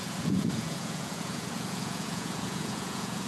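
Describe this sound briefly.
A steady low hum.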